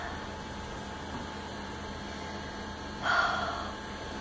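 Steady low room hum with a single short breathy puff from a person about three seconds in, a sharp exhale through the nose.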